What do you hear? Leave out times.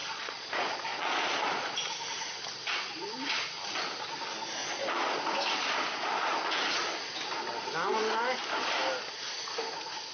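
A few short, sharp rustling or scuffling noises.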